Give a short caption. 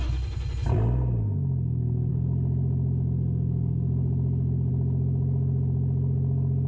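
Turbocharged Toyota 1JZ-VVTi straight-six in a Nissan 240SX S13 idling steadily.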